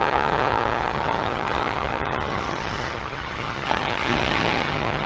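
Ice-rink game noise during a pickup hockey game: a steady rushing background with faint distant calls near the start and end, and one sharp knock of stick or puck about three and a half seconds in.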